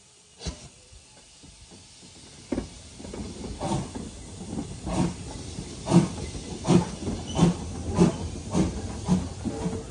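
Steam locomotive pulling away: steam hissing, with exhaust chuffs starting about two and a half seconds in and coming gradually faster as it gets under way. A single sharp knock about half a second in.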